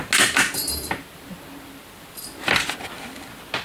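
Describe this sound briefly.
Irregular clicking, knocking and rattling of a plastic cat track toy being batted and pawed by a kitten, in quick clusters with gaps between.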